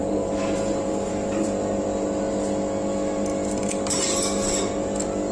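Steady low hum, with faint scratches and a short high raspy burst about three and a half seconds in, as a pair of Fischer's lovebirds move about a wire cage.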